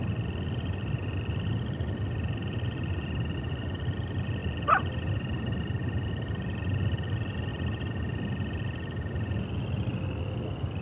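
Frogs and toads calling at night on a prairie: a long steady toad trill that stops near the end, over repeated higher wavering frog trills. A single short, sharp coyote yip about five seconds in is the loudest sound.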